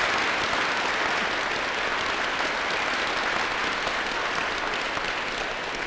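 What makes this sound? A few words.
applause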